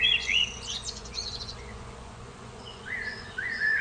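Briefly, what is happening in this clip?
Songbirds singing, a dense run of chirps and warbling phrases with short pauses.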